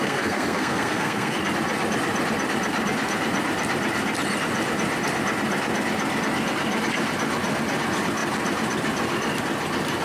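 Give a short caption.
Boat engine running steadily, an even mechanical drone.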